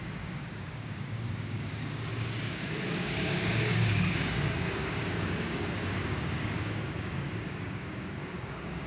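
Steady background road-traffic noise that swells louder about three and a half seconds in and eases off again, as of a vehicle passing.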